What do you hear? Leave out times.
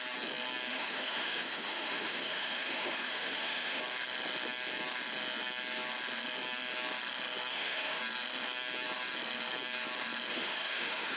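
Electric motor running a spinning polishing wheel on its shaft, a steady buzzing whine made of many fixed tones that holds unchanged throughout.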